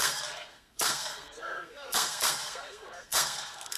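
Chiappa Rhino .38 Special revolver firing six shots: a quick pair, a single, another quick pair and a last single, spread over about three and a half seconds. This empties the cylinder.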